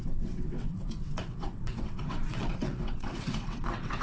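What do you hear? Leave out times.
A hand screwdriver backing out the screws of a wall switch's plastic cover plate: a stream of small, irregular clicks and scrapes of metal and plastic as the plate is worked off, over a steady low hum.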